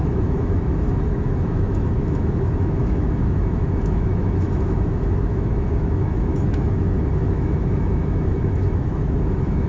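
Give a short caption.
Steady low roar of an Airbus A320's engines and airflow heard inside the passenger cabin in flight, with a faint steady hum on top.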